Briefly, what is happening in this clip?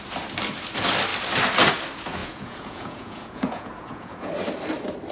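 Plastic FedEx Pak mailer rustling and crinkling as it is pulled open and a small cardboard box is drawn out.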